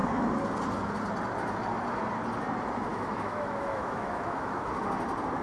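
Steady low rumble of traffic noise with no distinct events.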